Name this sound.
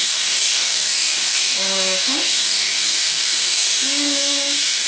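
water flosser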